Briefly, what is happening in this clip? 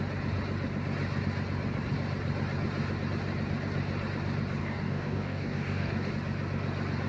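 A small boat's engine running steadily underway, heard from on board as a loud, even low drone with a broad hiss of water and wind over it.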